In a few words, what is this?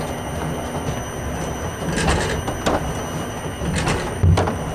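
bakery machine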